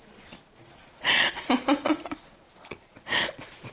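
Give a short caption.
A woman giggling in three short bouts, breathy bursts of air broken by quick little pitched laughs, at something on her phone.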